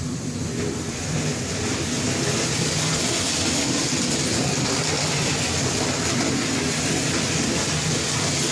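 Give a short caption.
Marx toy train engine with New York Central tender running on toy track.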